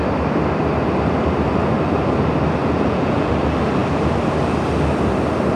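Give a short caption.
Distant surf breaking on the shore, heard as a steady, even rush of sea noise without distinct wave swells.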